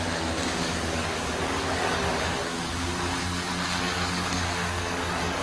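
Large quadcopter drone's four rotors running with a steady buzzing hum as it hovers low and descends to land.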